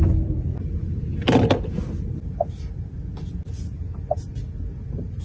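Porsche Taycan cabin sounds: a small electric motor whir fades out just after the start and the gear selector clicks, then a louder clunk comes about one and a half seconds in. After that, short soft beeps sound about every second and a half over a low steady hum.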